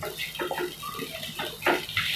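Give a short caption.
Wet ground masala paste frying in hot oil in a pot, sizzling, while a wooden spatula stirs and scrapes it in short strokes.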